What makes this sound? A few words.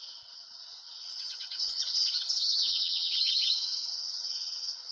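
bird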